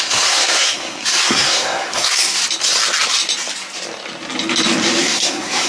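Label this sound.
plastic packaging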